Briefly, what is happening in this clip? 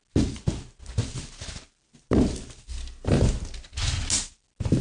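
High-heeled shoes stepping on french fries and burger buns on a metal tread-plate floor.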